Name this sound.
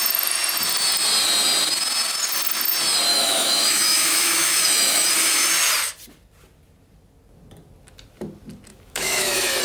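drill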